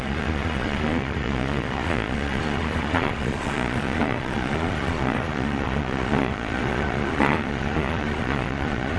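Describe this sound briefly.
Inside an Ibara Railway diesel railcar running along the line: a steady low engine drone and wheel-on-rail rumble, with a scattering of short clicks from the wheels and track, two of them sharper.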